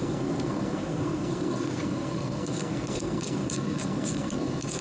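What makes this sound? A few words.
plastic parts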